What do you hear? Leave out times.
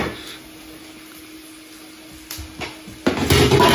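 Kitchen utensils and dishes clattering: a sharp knock.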